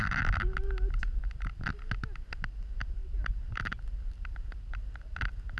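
Snow crunching and swishing in short irregular bursts, loudest in the first half-second, over a steady low wind rumble on the microphone.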